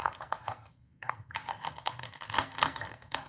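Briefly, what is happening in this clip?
Velcro ripping in a series of scratchy bursts as the two halves of a plastic play-food vegetable are worked and cut apart with a plastic toy knife.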